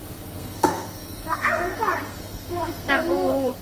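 A single sharp cough about a second in, then short, high-pitched voice sounds, likely from the toddler, over a steady low hum.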